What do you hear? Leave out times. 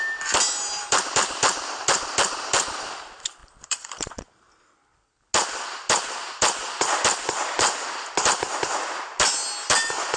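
Semi-automatic pistol fired in rapid strings of shots during a practical shooting stage.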